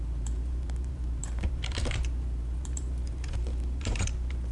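Computer keyboard being typed on: a handful of separate keystrokes, scattered unevenly, over a low steady hum.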